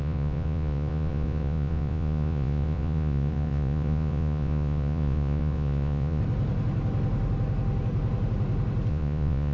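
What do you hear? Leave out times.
Steady low drone of a truck's engine and road noise heard inside the cab while cruising on the highway.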